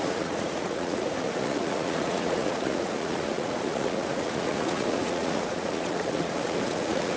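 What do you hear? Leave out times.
Small waterfall pouring into a shallow river pool: a steady, even rush of splashing water.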